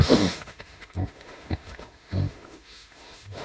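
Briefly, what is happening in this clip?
Domestic pigs grunting at feeding time in short, separate bursts.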